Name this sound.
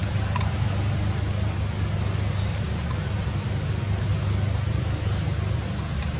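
chirps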